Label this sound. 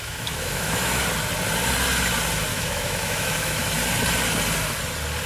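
truck engine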